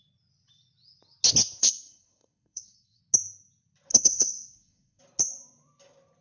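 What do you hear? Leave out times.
Caged masked lovebirds calling: about ten short, sharp, high-pitched chirps at irregular intervals, several coming in quick pairs or triples.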